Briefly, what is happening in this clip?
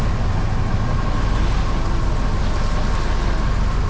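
Small motorboat under way, a steady low rumble of its running engine and the passage through the water, with a faint steady tone above it.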